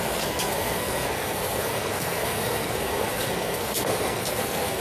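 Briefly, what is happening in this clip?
Automatic cartoning machine running: a steady mechanical clatter from the conveyor and carton-loading mechanism, with frequent light clicks, a few louder knocks, and a faint high steady whine.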